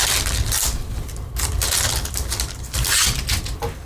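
Foil wrapper of a Panini Donruss Optic basketball card pack being torn open and crinkled by hand: several short ripping rustles.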